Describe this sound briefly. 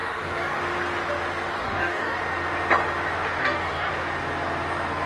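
Liebherr HS 8300 HD dragline's engine running steadily with a low hum while the machine works.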